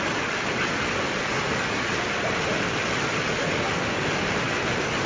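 Heavy curtain of water pouring from overhead into a pool, a loud, steady splashing onto the water surface.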